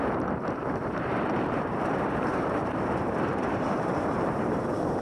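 Wind rushing over a helmet-mounted Contour camera's microphone while skiing downhill, a steady hiss mixed with skis sliding on packed snow.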